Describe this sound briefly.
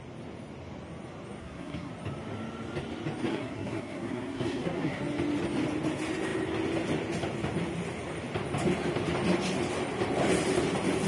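A Keihan 2400 series electric commuter train pulls away from the platform. It gathers speed with a low hum that rises slightly in pitch and wheels clicking over the rail joints.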